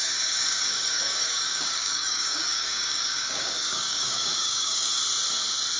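Dental equipment hissing steadily at a high pitch, with no breaks.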